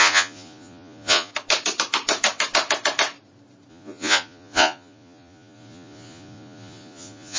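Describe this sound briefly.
Pressed powder makeup being scraped and crumbled out of a plastic palette with a pointed tool.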